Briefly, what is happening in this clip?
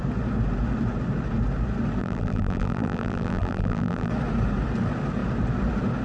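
Heavy rain beating on a car's roof and windshield, heard from inside the car: a steady, even din with a deep rumble underneath.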